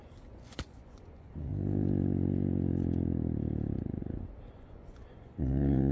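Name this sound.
snow leopard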